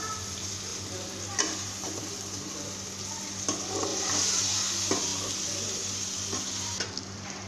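Stuffed bitter gourds frying in oil and tomato masala in an aluminium kadhai, sizzling steadily, while a metal spatula scrapes and clicks against the pan as they are gently turned. The sizzle drops away near the end.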